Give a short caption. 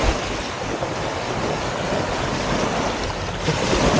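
Small waves lapping and washing up onto a sandy shore in slow surges, with wind rumbling on the microphone.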